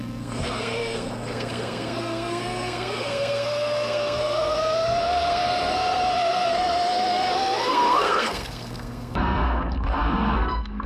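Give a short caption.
RC boat's small electric drive motor whining, its pitch rising slowly as the throttle is opened.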